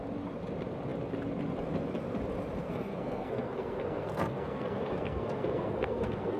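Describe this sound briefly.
Gauge 3 model train running past on the garden railway track.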